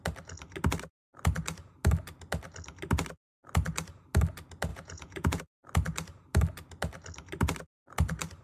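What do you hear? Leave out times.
Small chasing punch being tapped rapidly with a hammer against an embossed gold pendant piece set in pitch.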